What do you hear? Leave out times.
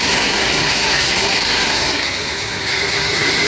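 Cement block-making machinery running with a steady motor hum.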